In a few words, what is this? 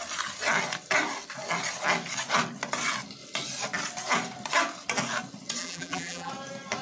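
spatula stirring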